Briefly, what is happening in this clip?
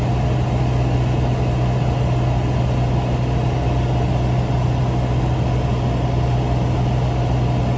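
Light aircraft engine droning at a constant, even pitch, heard from inside the cabin.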